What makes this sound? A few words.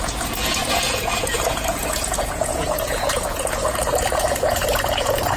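water fountain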